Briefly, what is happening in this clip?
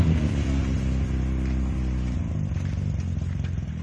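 Mazda RX-7's rotary engine revving as the car pulls away.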